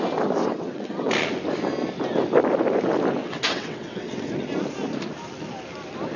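Indistinct chatter of people talking nearby, with a few brief sharp clicks.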